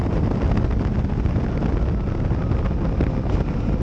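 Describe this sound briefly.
Gentry Cobra racing car's engine under hard load, heard from the open cockpit, with wind buffeting the microphone.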